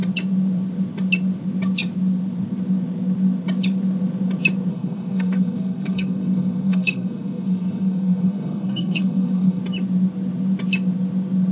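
Peregrine falcon giving repeated short, high 'ee-chip' calls, about a dozen with a brief pause in the middle, the call of a nest changeover. A steady low hum runs underneath.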